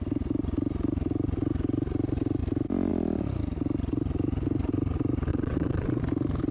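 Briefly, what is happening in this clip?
Turbocharged 2021 Yamaha YZ450F's single-cylinder four-stroke engine running under way, its pitch climbing and dropping back several times as the throttle is opened and eased off.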